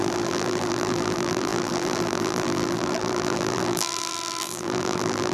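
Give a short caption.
Class 37 diesel locomotive running along the line, a steady rushing drone with a constant hum.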